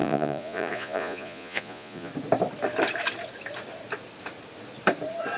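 Hands swishing and splashing chopped carrot and tomato in a plastic basin of water, with scattered small knocks and splashes. Faint wavering calls in the background.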